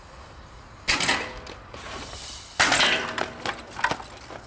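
BMX bike crashing and clattering as a trick is bailed: two hard metal impacts about two seconds apart, each with a brief ring from the frame, then a sharper knock near the end.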